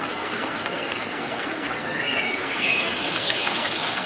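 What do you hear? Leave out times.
Steady rushing noise like running water.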